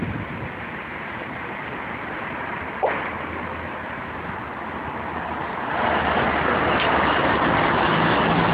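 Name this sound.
traffic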